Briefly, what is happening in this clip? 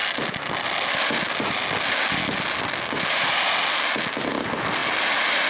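Fireworks display: a dense, continuous crackling and hissing full of rapid pops.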